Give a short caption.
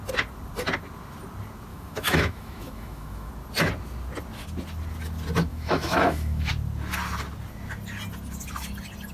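Scattered clicks, knocks and light clatter of hands handling small metal plane parts, a plastic parts basket and a metal rust-remover bucket.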